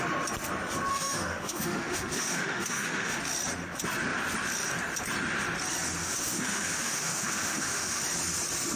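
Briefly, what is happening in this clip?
Automatic hexagonal wire mesh netting machine running: a steady mechanical clatter full of rapid, irregular clicks and knocks from its wire-twisting mechanism.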